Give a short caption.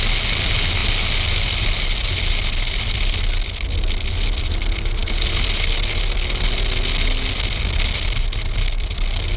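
Wind and road noise on a camera mounted outside a car at track speed, a steady rushing rumble that covers most of the sound. Under it the car's engine is faintly heard, its pitch climbing and dropping back several times as it accelerates through the gears.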